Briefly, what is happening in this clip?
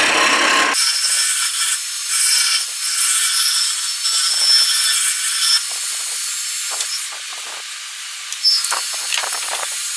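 Wood lathe spinning a spindle while a hand-made turning tool cuts into the wood: a steady, dense cutting and scraping noise.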